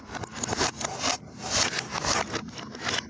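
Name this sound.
scraping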